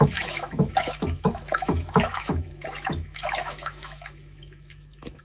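Water sloshing and swishing in a stainless steel brewing pot as it is stirred with a paddle in quick repeated strokes, dissolving brewing salts into the mash water. The stirring dies away about three and a half seconds in.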